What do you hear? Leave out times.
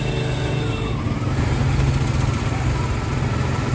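Indian street traffic: engines and road noise running steadily.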